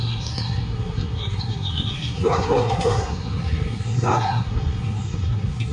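A dog barking: three quick barks about two and a half seconds in and one more a little under two seconds later. Birds chirp faintly in the background.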